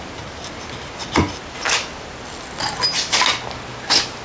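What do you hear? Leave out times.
Scattered sharp metal clicks and snips from a hand tool and the terminal clamps and braided metal straps being fitted to the ends of silicon carbide furnace heating elements.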